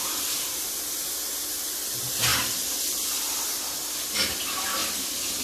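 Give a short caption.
Kitchen faucet running, water splashing over a dish being rinsed under it, with a couple of brief knocks.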